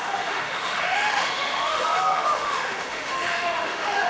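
Boxing-arena crowd shouting and cheering, many voices overlapping without clear words.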